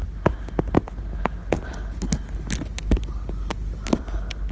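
Plastic LEGO bricks clicking and knocking together as pieces are picked out and handled: a string of sharp, irregular clicks, the loudest about four seconds in.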